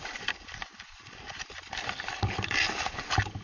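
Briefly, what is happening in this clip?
Rustling and scraping close to a harness-mounted camera as paraglider lines, harness gear and leafy branches brush against it during a landing, with irregular clicks and knocks.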